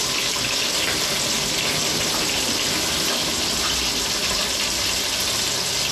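Meatballs in tomato sauce sizzling steadily in an oiled frying pan on the stove, a constant hiss that fades out near the end.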